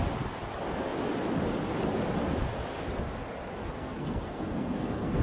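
Rough sea surf washing in against the rocks and concrete tetrapods of a breakwater, with wind buffeting the microphone. The wind rumble is heaviest just before the end.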